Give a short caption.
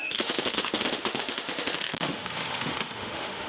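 Batteria alla bolognese, a ground-laid firecracker barrage, going off.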